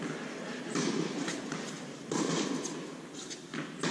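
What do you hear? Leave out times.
Tennis ball struck by rackets and bouncing on an indoor hard court.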